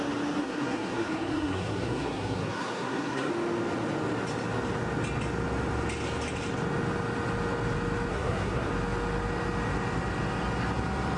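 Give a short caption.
Heavy diesel engines of trucks and a truck-mounted crane running at the roadside.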